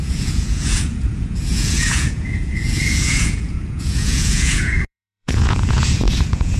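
Long-handled yard broom sweeping dry leaves across sandy bare ground in rhythmic swishes, about one a second. The sound cuts out for a moment a little past the middle, then the sweeping goes on with light crackles from the leaves.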